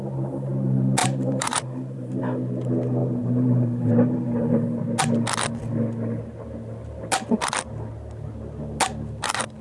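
Umarex Zelos .22 regulated PCP air rifle firing four shots a few seconds apart. Each shot is a sharp crack followed about half a second later by a second, quieter click. A low steady hum runs underneath.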